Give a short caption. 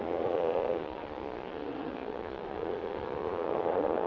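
Steller sea lion rookery.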